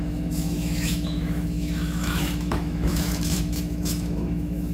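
Long knife cutting along the edge of a large olive flounder on a plastic cutting board: several scraping, tearing strokes through skin and flesh, over a steady low hum.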